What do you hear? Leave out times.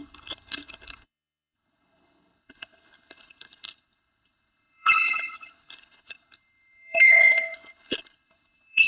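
Light crackling and clicking.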